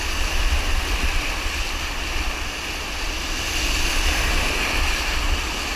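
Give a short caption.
Rushing whitewater river: a steady hiss of moving water that swells and eases slightly, with a low, gusty rumble of wind on the microphone.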